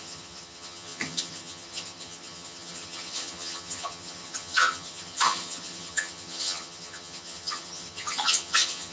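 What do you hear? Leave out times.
Shallow water in a sink splashing and dripping in scattered small bursts as hedgehogs paddle and shift about.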